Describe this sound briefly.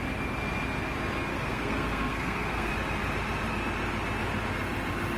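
A diesel freight locomotive passes with a long train of loaded timber wagons, its engine running under a thin whine that slowly rises in pitch.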